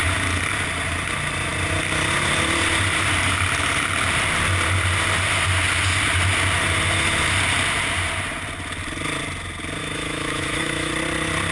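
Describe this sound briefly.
Dirt bike engine revving up and falling back repeatedly as the bike is ridden along a rough trail, picked up by a helmet-mounted camera. A few sharp knocks come through.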